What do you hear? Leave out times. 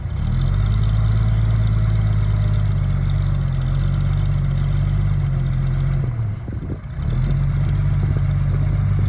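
Small Komatsu bulldozer's diesel engine working.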